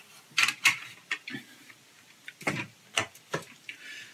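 Injection-moulded plastic model-kit parts knocking and clicking as they are handled in a cardboard box: about half a dozen sharp separate clicks. About four seconds in comes a brief rustle of a clear plastic bag of sprues.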